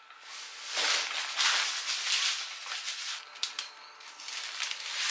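Irregular swells of rustling noise, with a few sharp clicks among them.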